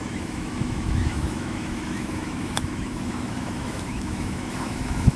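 A sand wedge chip shot played from just off the green: one crisp click of the clubface on the ball about two and a half seconds in. A steady low rumble runs underneath, with a couple of low thumps near the end.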